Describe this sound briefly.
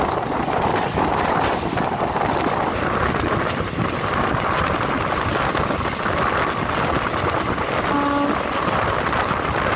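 Moving passenger train heard from the coach doorway: the steady rumble of the wheels on the rails mixed with rushing air.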